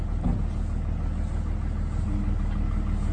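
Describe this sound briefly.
Garbage compactor truck's engine idling steadily.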